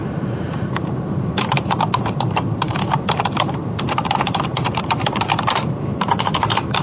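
Typing on a computer keyboard: quick runs of keystrokes, with a pause of over a second near the start.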